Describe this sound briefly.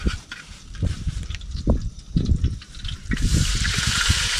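Food sizzling in a pan on a small gas burner.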